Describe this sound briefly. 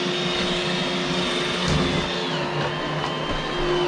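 iRobot Roomba j7 robot vacuum running, a steady hum under a higher motor whine, with a few sharp knocks along the way.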